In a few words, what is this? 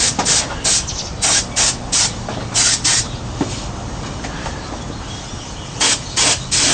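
airbrush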